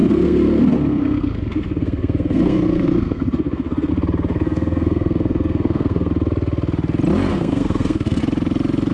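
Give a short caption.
Dirt bike engine running as the bike is ridden along a rough single-track trail, its pitch rising and falling with the throttle. There are a few short knocks from the bike over the ground.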